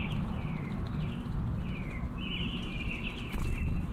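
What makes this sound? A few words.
songbird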